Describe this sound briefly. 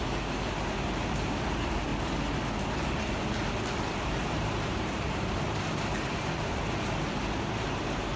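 A steady, even hiss like rain.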